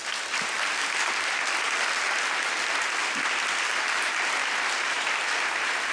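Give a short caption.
Audience applauding in a large hall.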